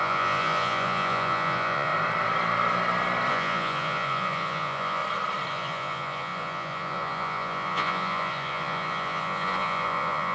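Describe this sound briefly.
Sodi RX250 rental go-kart's 22 hp engine heard onboard at race pace, its pitch rising as it accelerates and falling off into corners, over and over, with steady rushing noise underneath.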